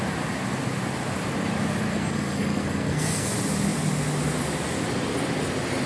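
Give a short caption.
Street traffic on a busy city avenue.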